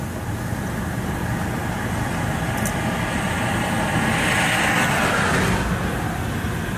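Steady road and tyre noise of a car driving, heard from inside its cabin, with another vehicle passing close alongside: a swell that builds about four seconds in and fades by six.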